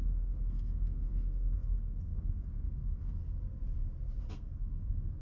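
Low, steady rumble inside a 2016 Honda Civic's cabin as it rolls slowly, from the engine and tyres, with a few faint clicks and one sharper click about four and a half seconds in.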